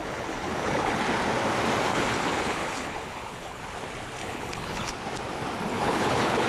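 Surf washing onto a sandy beach, a steady hiss that swells, eases off and swells again. Three sharp clicks come a little after halfway.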